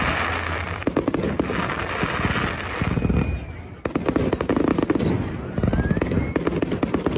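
Fireworks display: dense, rapid crackling and popping with repeated bangs throughout, and a faint whistling glide twice near the middle.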